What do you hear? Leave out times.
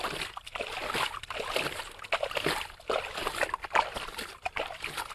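Water sloshing and splashing in irregular bursts, with trickling, as a toy dump truck is washed by hand.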